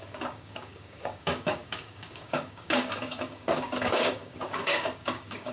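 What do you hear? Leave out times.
Irregular clicks and knocks of hard plastic as toy cattle figures are put into the trailer of a Bruder toy cattle truck.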